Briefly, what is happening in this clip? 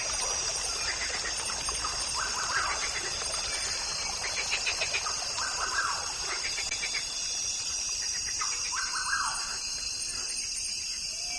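Rainforest ambience.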